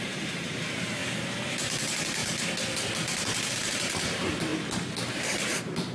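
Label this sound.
fabric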